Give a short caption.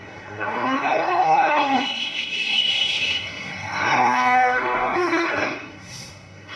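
Cattle mooing.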